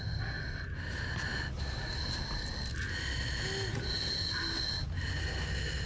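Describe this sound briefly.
A person breathing fast and hard, with a wheezing whistle, inside a hazmat suit's hood.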